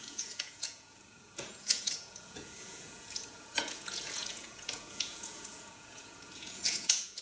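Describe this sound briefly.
Kitchen scissors snipping through raw squid on a plate: a series of short, sharp snips and clicks of the blades at uneven intervals.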